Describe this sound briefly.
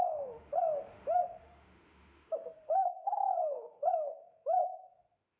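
Spotted dove cooing: phrases of several quick, down-slurred coos, repeated one after another.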